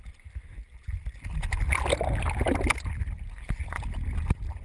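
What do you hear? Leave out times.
Sea water sloshing, gurgling and splashing against a camera housing bobbing at the water's surface during snorkeling.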